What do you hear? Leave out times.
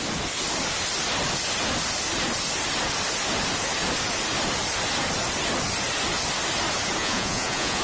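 A battery of truck-mounted multiple rocket launchers firing a salvo: a loud, continuous rushing noise of the rockets launching that starts abruptly and holds steady.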